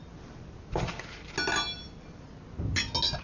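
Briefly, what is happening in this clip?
Steel kitchen knife clinking against a glass mug of warm water as the blade is dipped in to warm it.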